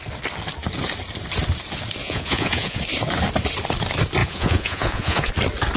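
Horses moving about in woodland: irregular crunches, crackles and hoof knocks on the ground and undergrowth, with two louder knocks near the middle.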